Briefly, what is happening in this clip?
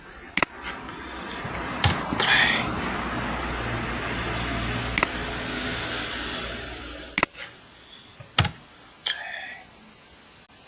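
Computer mouse clicking.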